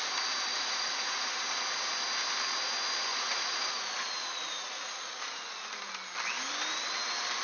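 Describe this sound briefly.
Homemade drill made from a small DC motor with a chuck, running at high speed with a high whine over a steady hiss as the bit drills into a sheet.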